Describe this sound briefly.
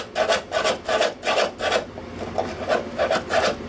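Hand scraper scraping rust off the corroded top of a sheet-metal electrical box, in quick back-and-forth strokes.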